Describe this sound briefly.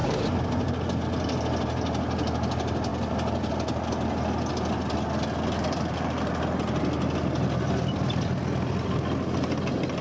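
Military vehicles driving along a dirt track: a WWII jeep's engine with more vehicles following.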